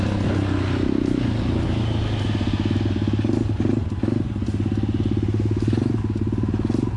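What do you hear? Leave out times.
Off-road motorcycle engine running as it is ridden.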